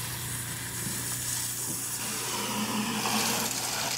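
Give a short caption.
Background voices of a work crew over a steady low engine hum and a diffuse hiss of activity.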